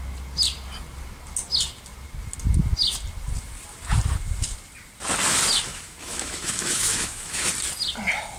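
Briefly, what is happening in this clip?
Nylon tent fabric rustling and flapping as a one-man tent's inner is unfolded and spread out, with irregular clicks and knocks from its shock-corded poles being slotted together.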